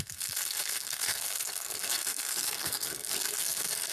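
Clear plastic bag crinkling and crackling steadily as it is worked open and the doll clothes are pulled out of it.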